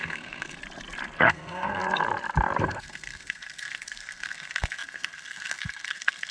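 Underwater reef sound picked up through a camera housing. A muffled, wavering drone with a loud thump near one and a half seconds in gives way, about three seconds in, to a quieter scatter of sharp crackling clicks.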